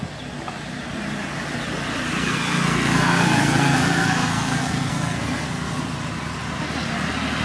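Motor vehicles passing on the road, the first a motorbike: engine noise swells and fades about three and a half seconds in, and a second vehicle swells up near the end.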